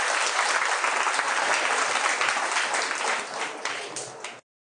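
Audience applauding steadily at the close of a lecture, cut off suddenly near the end.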